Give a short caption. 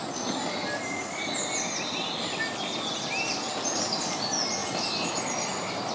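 Songbirds singing and chirping in the trees, many short calls and trills throughout, over a faint steady background hiss.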